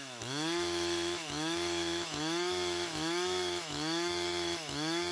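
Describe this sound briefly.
Stihl chainsaw ripping lengthwise through a log.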